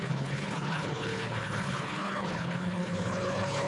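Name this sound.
race car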